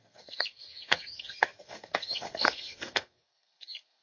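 Small birds chirping in a quick run of short rising chirps, stopping a little after three seconds, with one more brief chirp near four seconds.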